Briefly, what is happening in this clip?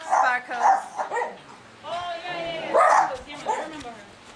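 Dogs and puppies vocalizing in a run of short pitched calls, mixed with people's voices.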